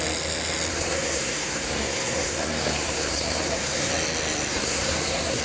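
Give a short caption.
Gas-powered 3000 psi pressure washer running steadily, its engine humming under the loud hiss of the high-pressure water jet as it blasts fat off a raccoon hide.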